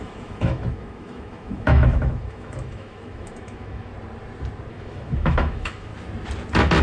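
Wooden hotel-room cabinet doors being handled: a handful of separate knocks and thuds, the loudest about one and a half seconds in, and a double thud near the end as the lower cabinet door is opened.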